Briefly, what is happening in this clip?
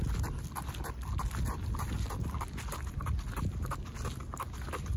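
A Cavalier King Charles spaniel walking on a leash over wet asphalt, panting in a quick, even rhythm, with the patter of its steps and the walker's footsteps.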